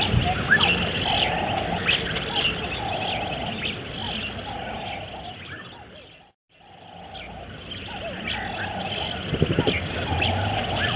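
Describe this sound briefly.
Outdoor bird chorus: many birds chirping.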